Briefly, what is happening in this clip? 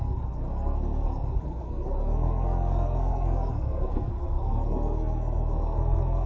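Kymco Agility 50 scooter's small single-cylinder engine running under load, its pitch rising and falling again and again as the throttle opens and closes on a rough woodland trail, over a heavy low rumble.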